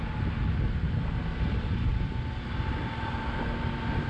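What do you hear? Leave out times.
ATV engine running under way, with heavy wind buffeting on the microphone and a steady whine over the top.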